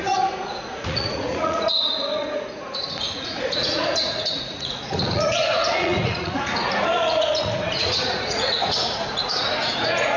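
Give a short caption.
Live basketball game sounds in a large gym: the ball bouncing on the hardwood court amid people's voices talking and calling out in the hall.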